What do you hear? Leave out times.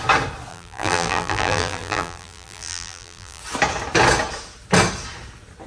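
A silicone spatula scraping and knocking against a nonstick frying pan as an omelet is worked loose and flipped over, a string of irregular clatters and scrapes.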